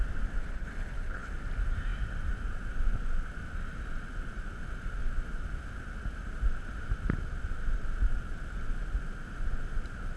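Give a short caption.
Wind rumbling on the microphone over a steady hiss, with a few faint clicks.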